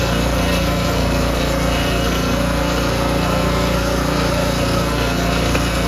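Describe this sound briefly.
The small gas engine of a DR K28 Pro flywheel log splitter runs steadily, with a few sharp cracks and knocks as hardwood is split and handled.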